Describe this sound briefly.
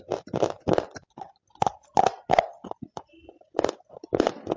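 Crunching and chewing of dry clay slabs, close to the microphone.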